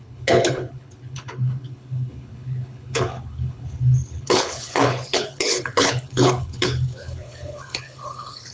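A spoon knocking and scraping against a metal karahi as sliced onions are stirred in hot oil, with a few separate knocks and then a quick run of about nine knocks in the middle. A low steady hum runs underneath.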